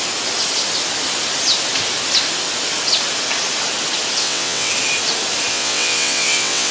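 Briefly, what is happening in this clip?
Outdoor forest ambience.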